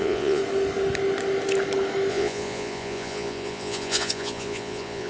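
Water splashing and sloshing as a nylon mesh keep net holding fish is worked in shallow river water, with a cluster of splashes about three and a half seconds in. A steady hum from a motor runs underneath.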